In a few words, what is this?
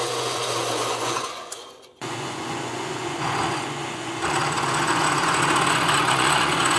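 milling machine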